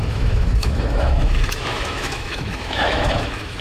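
A hybrid bicycle rolling over a wooden boardwalk and onto a gravel path, its tyres and the passing air making a steady low rumble, with a couple of sharp clicks about one and two seconds in.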